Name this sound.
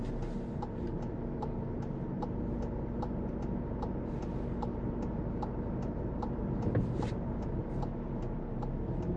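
car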